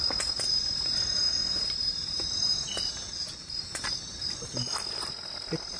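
Steady high-pitched chorus of insects, with a few sharp crackles and snaps from the wood-and-bamboo cooking fire, the strongest about five seconds in.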